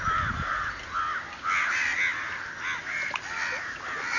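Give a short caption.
A flock of birds calling, with many short, overlapping caw-like calls that keep coming through the whole stretch.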